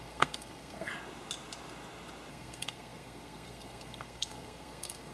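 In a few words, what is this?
metal nuts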